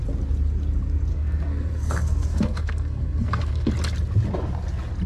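Small fishing boat's motor running steadily with a low hum, with a few short knocks.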